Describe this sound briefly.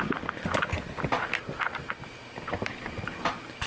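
Handling noise: irregular clicks, taps and knocks as equipment on a desk is moved and set down.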